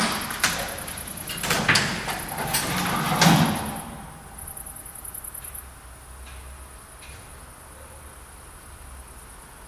Poznan, underground parking lot - garage door
opening and closing the automatic gate to the garage
Poznań, Poland, August 2012